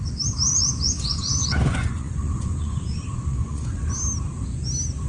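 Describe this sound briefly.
Bulbul nestlings' begging calls.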